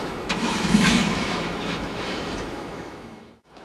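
Empty glass aquarium being turned on a wooden stand: a few knocks and a scrape of its plastic rim on the wood, then the sound fades away to silence near the end.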